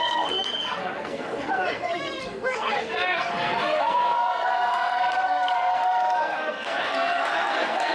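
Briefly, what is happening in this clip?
Audience cheering and yelling, with long whoops and shouts from many voices.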